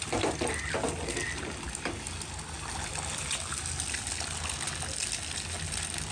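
Beaten egg whites sizzling and crackling in hot ghee on a nonstick flat pan, just after being poured in.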